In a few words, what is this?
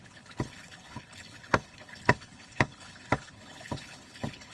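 knocking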